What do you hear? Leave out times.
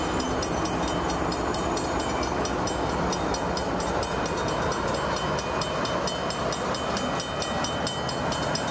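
Passenger cars of a Union Pacific business train rolling past.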